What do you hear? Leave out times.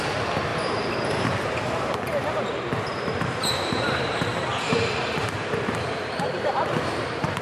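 Basketball gym ambience during free throws: chatter from players and spectators, a basketball bouncing on the hardwood floor, and short high squeaks from sneakers.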